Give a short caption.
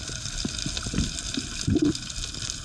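Underwater camera recording: water moving against the housing.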